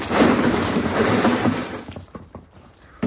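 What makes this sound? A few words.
rocks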